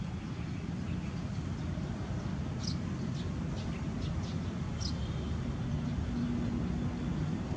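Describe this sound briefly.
Steady low rumble in the background, with a few short, high chirps scattered through it, about half a dozen in all.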